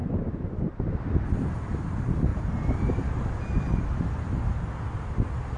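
Wind buffeting the microphone of a camera mounted on the outside of a moving truck, a rough, fluctuating low rumble over the truck's road and traffic noise.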